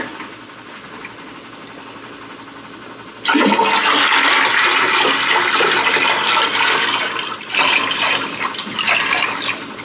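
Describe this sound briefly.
Water poured from a plastic bucket into the tank of an ultrasonic humidifier.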